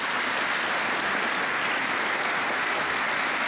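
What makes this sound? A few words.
audience applause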